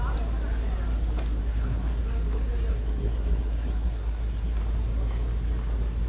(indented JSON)
{
  "title": "Düsseldorf, Altstadt, Bolkerstrasse - düsseldorf, altstadt, bolkerstrasse",
  "date": "2009-01-12 16:24:00",
  "description": "Mittags in der Fussgängerzone der Düsseldorfer Altstadt, Baulärm, im Hintergrund eine Strassenbahn in der Kurve, Passanten\nsoundmap nrw - topographic field recordings, listen to the people",
  "latitude": "51.23",
  "longitude": "6.77",
  "altitude": "42",
  "timezone": "Europe/Berlin"
}